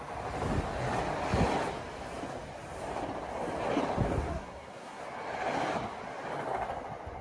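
New Jersey Transit multilevel passenger train passing close by at speed: the rumble and rush of the cars, with the wheels clattering loudly at irregular moments as the trucks go by.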